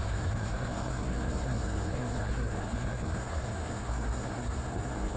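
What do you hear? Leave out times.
NJ Transit train running past: a steady rumble and rail noise that gradually dies away.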